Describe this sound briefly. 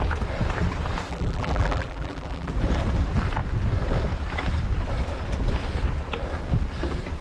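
Wind buffeting the microphone of a camera on a mountain bike ridden at race pace over dirt and forest trail, steady throughout, with frequent small knocks and rattles from the bike running over bumps.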